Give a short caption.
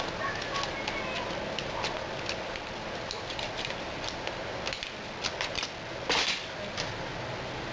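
Aluminium foil being folded and creased by hand and trimmed with scissors: scattered small clicks and crinkles.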